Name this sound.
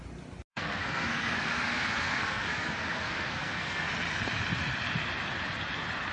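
street noise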